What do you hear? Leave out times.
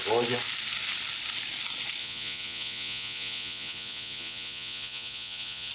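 Chopped onion and garlic tipped from a plate into hot olive oil in a stainless steel skillet.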